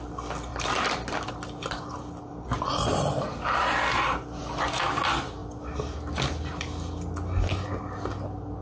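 Scattered light clicks, taps and rustles of things being handled on a tabletop, with a longer rustle about three and a half seconds in.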